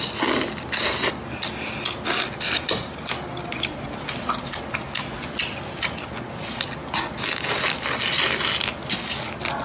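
Whole shell-on shrimp crunched and chewed close to the microphone, shell and all: a run of irregular sharp crunches.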